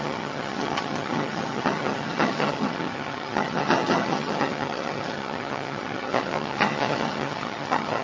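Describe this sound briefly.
Cabin of a JR West 281-series limited express gathering speed out of a station.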